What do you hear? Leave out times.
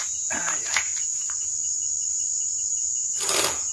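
Steady high-pitched chorus of crickets, with a faint fast pulsing trill beneath it. Scattered sharp clinks and knocks of plates and utensils as food is dished out.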